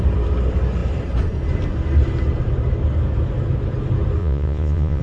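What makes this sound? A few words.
vehicle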